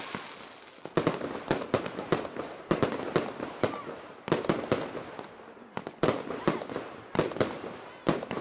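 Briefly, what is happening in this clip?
Fireworks barrage: many aerial shells bursting at once in a dense, continuous crackling and banging.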